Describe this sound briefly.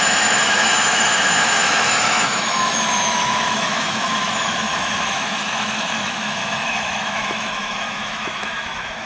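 Williams WR27-1 gas turbine auxiliary power unit spun by its electric starter motor on 24 volts: a steady high whine over a rush of air.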